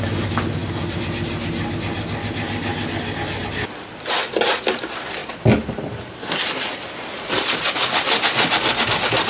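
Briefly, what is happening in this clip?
A finishing pad rubbing over a small stained wooden panel during French polishing.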